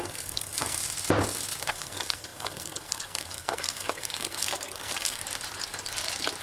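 Batter-coated paneer pakoras deep-frying in hot oil: a steady sizzle with frequent crackles and pops, the loudest about a second in, while a slotted spoon stirs them in the pan.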